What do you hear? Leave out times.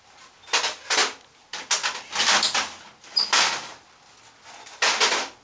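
Plastic and metal panels, trays and parts of a Canon iR3300 photocopier being handled and moved.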